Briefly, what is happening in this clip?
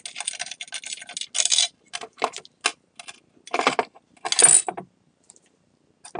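Broken ceramic bowl pieces clinking and scraping against each other as the shards are fitted back into place: a scattered run of short clicks and gritty scrapes.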